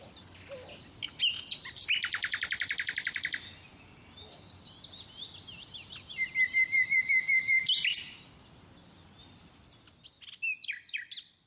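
A songbird singing: scattered high chirps and two rapid trills, the second lower and steadier than the first, then a few more chirps near the end.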